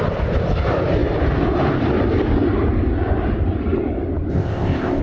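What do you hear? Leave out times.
Boeing P-8A Poseidon's two CFM56 turbofans at takeoff power during liftoff and climb-out, a loud, steady jet roar with a deep rumble underneath.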